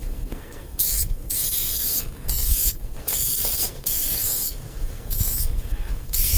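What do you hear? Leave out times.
Paint marker dragged across a wooden board in quick strokes, each a short scratchy hiss with brief gaps between.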